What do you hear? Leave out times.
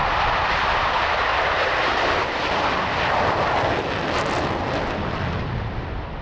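The four F/A-18 Hornets of the Blue Angels Diamond passing in afterburner: jet noise builds and brightens to a peak.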